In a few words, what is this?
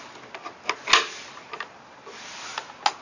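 knock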